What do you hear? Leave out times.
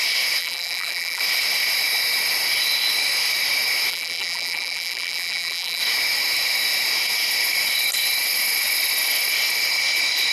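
Steady chorus of night insects: several unbroken high-pitched trills, one of them pulsing.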